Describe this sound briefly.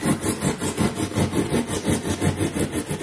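Small toothed hand saw cutting into a block of green rigid foam board with quick back-and-forth strokes, making a starter notch.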